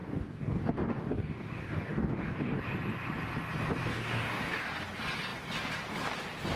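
Passenger train approaching at full speed on a main line: a rushing sound that builds from about two and a half seconds in, with wheels starting to clatter over the rails near the end. Wind buffets the microphone.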